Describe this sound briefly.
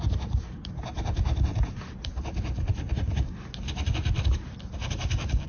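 A lottery scratch-off ticket being scratched: short scraping strokes in quick succession as the coating is rubbed off the play area.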